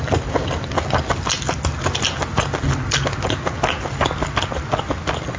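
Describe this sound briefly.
Biting and chewing of spice-coated grilled skewers, a constant run of irregular sharp crunchy clicks with no pause.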